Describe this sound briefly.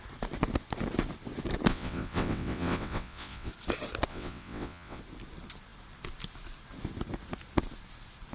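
Close-miked tapping, scratching and fidgeting with small hard objects: irregular sharp clicks and short scrapes, over a steady high hiss left in the recording.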